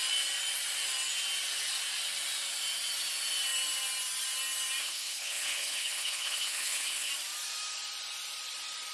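Angle grinder with a cut-off disc cutting through a tractor's metal exhaust pipe, taking off the old flange. The cutting hiss is steady, and the motor's whine rises and drops with the load. Near the end the grinder is switched off and winds down.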